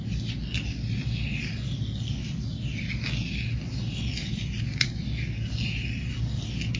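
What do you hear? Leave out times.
Adhesive craft vinyl being peeled off its backing sheet in long thin strips: a continuous crackly rustle, broken by a few sharp ticks, over a steady low hum.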